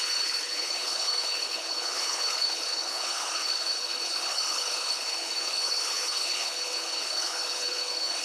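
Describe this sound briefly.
Dirt Devil upright vacuum cleaner running with a steady high whine, its brushroll broken.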